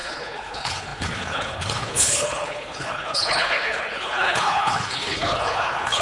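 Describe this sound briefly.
Indoor volleyball play: the ball being struck by hands and hitting the hardwood floor in repeated sharp smacks, with players shouting to each other, all echoing in a large gym hall.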